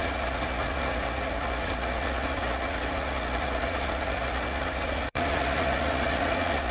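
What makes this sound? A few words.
diesel locomotive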